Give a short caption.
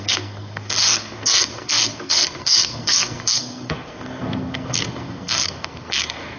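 Socket ratchet being worked back and forth on the starter motor's through-bolts.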